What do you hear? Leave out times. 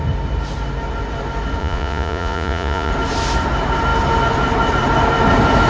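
Class 66 diesel-electric locomotive, its two-stroke engine running, approaches and passes close by hauling a train of biomass hopper wagons.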